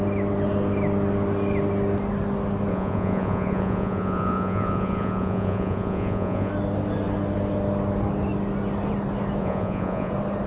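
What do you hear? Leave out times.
Belt conveyor of a coal stacker-reclaimer running with a steady mechanical hum from its drive and turning idler rollers.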